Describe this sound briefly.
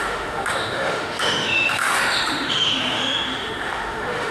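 Table tennis ball clicking off the bats and bouncing on the table through a series of rallies, many hits with a short ringing ping, in a gym hall.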